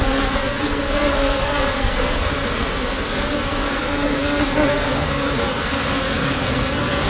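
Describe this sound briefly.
A swarm of wild honeybees buzzing steadily around their exposed comb, a continuous hum.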